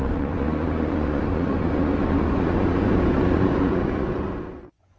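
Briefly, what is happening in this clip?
Car driving at a steady speed.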